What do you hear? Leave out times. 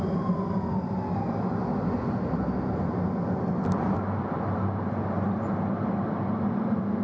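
Tatra tram rumbling along the rails through a tunnel.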